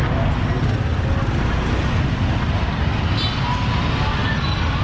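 Scooters and motorbikes running in slow, crowded street traffic: a steady, heavy low rumble of small engines close by.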